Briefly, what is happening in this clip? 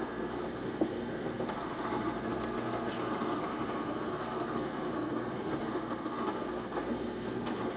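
Electric drill boring a hole into the back of a wooden grand piano key to fit an added lead weight.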